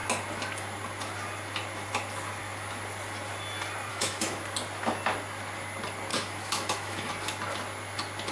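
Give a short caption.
Irregular small clicks and taps of a screwdriver working the screw terminals of a TPA3116D2 amplifier board while speaker wires are swapped.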